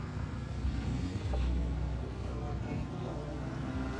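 Outdoor street ambience: a steady low rumble of traffic and wind, swelling briefly in the middle, with faint distant voices near the end.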